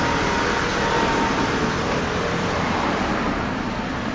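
Yamaha Fazer 400 inline-four idling steadily through a Leo Vince L SBK aftermarket muffler, growing slightly quieter near the end.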